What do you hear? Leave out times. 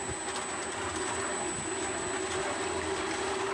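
The paddle agitator of a PMC-100L liquid homogenizing mixer running, its geared drive motor whirring with a steady hum while the blades stir liquid in the stainless tank. The sound grows gradually louder.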